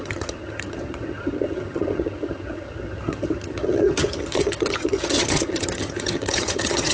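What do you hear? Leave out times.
Clear plastic packaging crinkling and rustling as it is handled, with scattered small clicks.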